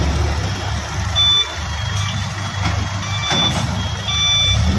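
Delivery box truck's reversing alarm sounding short, high-pitched beeps about once a second, over the steady low rumble of truck engines running as the trucks maneuver.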